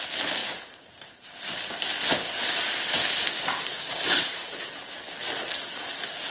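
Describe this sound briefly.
Bicycle rain cape rustling and crinkling as it is unfolded and pulled on over the head.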